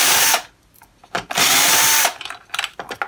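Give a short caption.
Cordless drill-driver run in five short bursts, each spinning up with a rising whine, with small clicks in the pauses between, as it backs screws out of the shower's plastic casing.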